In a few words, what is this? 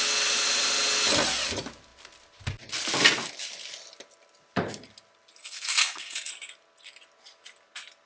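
drill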